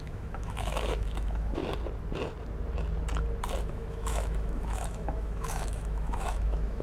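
Crisp bites and chewing of fried fish: a run of crunches, roughly one or two a second.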